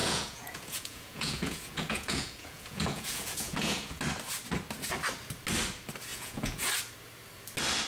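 Plastic trim clips of a Tesla Model 3 trunk lid liner snapping into the lid as the panel is pressed back on by hand: a long, irregular series of sharp clicks and knocks, about two a second.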